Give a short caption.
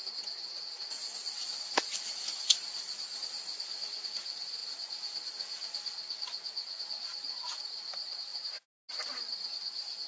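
Forest insects chirring steadily in a high, fast-pulsing trill.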